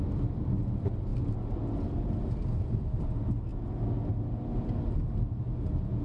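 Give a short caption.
Steady engine hum and road noise heard inside the cabin of a BMW F30 330i being driven gently, its automatic gearbox left to shift on its own.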